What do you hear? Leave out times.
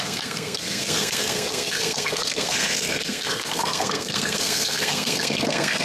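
Handheld shower head spraying water onto a client's hair over a shampoo basin while the hair is rinsed.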